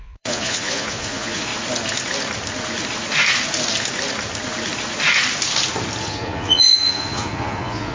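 Water spraying from a garden hose onto potted plants, a steady hiss. A short, high ringing tone comes near the end.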